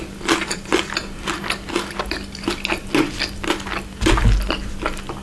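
Close-up mouth sounds of chewing a soft brioche bagel loaded with air-fried bacon and cream cheese: wet smacks and clicks a few times a second. A short low rumble comes about four and a half seconds in.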